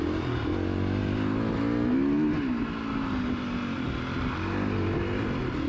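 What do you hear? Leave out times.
Enduro motorcycle engine heard from on board, its revs rising and falling over and over as the bike rides a rough trail.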